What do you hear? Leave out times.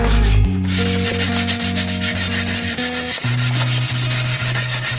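Hand sanding of a curved wooden arch with a handheld sanding pad.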